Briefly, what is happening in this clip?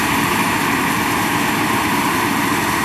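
Claas Lexion 550 combine harvester running close by.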